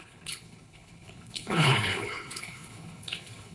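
A man's short wordless hum with a falling pitch about one and a half seconds in, the loudest sound, among a few faint clicks and smacks.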